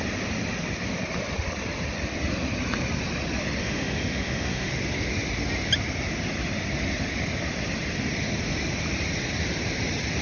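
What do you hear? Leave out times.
Steady rushing noise of wind buffeting the microphone over moving water, with no distinct events.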